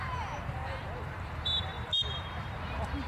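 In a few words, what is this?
whistle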